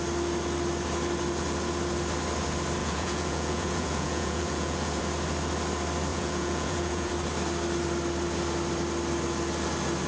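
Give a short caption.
Scania L94UB bus engine and ZF automatic gearbox heard from inside the bus.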